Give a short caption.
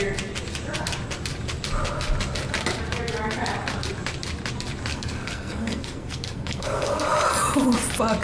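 Rapid, regular flaps of air as a face is fanned by hand to ease the burning of a glycolic acid peel.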